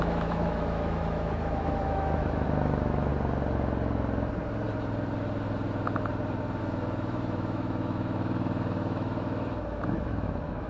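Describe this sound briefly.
Suzuki DL650 V-Strom's 645 cc V-twin running through a titanium Akrapovic exhaust while riding at road speed.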